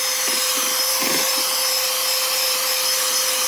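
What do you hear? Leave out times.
Electric hand mixer running steadily at medium speed, its beaters whirring through cake batter in a plastic bowl to beat it smooth: a steady motor whine with a high hiss.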